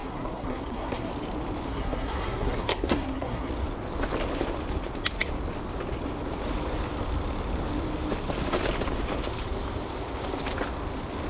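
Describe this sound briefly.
Mountain bike ridden along a dirt singletrack: a steady rolling rumble from the tyres, broken by frequent sharp rattles and clicks as the bike goes over bumps.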